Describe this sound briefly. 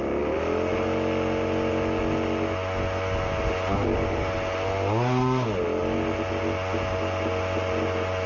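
Small 26cc two-stroke gas engine of an RC car (Chung Yang) running at a steady idle, blipped on the throttle again and again. The revs rise and fall back quickly in each blip.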